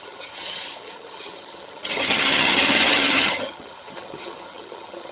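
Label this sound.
sewing machine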